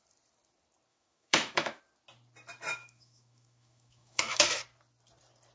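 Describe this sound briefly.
Metal tongs clinking and scraping against a stainless steel pan as chicken wings are turned in simmering adobo sauce.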